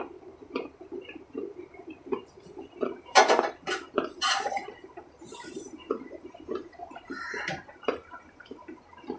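Close-up eating sounds: wet mouth clicks, lip smacks and chewing, irregular throughout. Two louder sharp smacks come about three and a half and just under four and a half seconds in.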